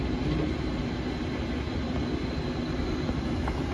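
Steady low background hum with a light hiss and no distinct events, the kind of constant room noise a fan or air conditioner makes.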